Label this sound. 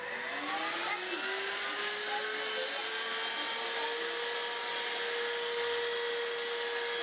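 vacuum cleaner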